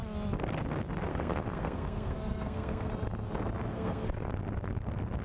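DJI Phantom quadcopter's motors and propellers whirring, heard from the camera slung under the drone, a whine of several tones that shifts in pitch about half a second in and again near the end. Heavy wind and propeller-wash noise on the microphone lies under it.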